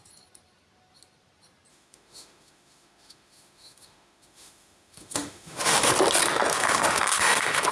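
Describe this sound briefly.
Small plastic toy figures and a clear plastic blister tray being handled: scattered small clicks and taps.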